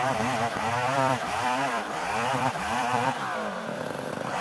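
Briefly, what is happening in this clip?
Chinese-made STIHL-branded chainsaw cutting along a plank of ulin (Borneo ironwood), held at high revs with the engine pitch wavering steadily as the chain bites.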